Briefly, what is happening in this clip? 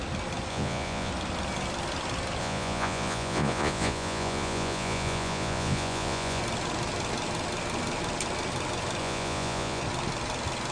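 Subaru Legacy B4 2.0GT spec B's turbocharged EJ20 flat-four engine idling steadily.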